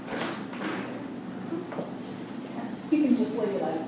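A short, indistinct voice near the end, the loudest sound here. Before it come a soft rustle in the first second and a single light knock about two seconds in.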